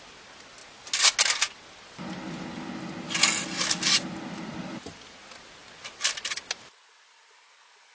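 Aluminium foil crinkling in short bursts, three times, as rice balls are set down in a foil-lined pot. A low steady hum runs under the middle bursts for about three seconds.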